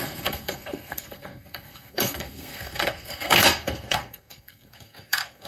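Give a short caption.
The plastic top cover of a Macintosh II case being lifted off and handled: scattered clicks, scrapes and rustling.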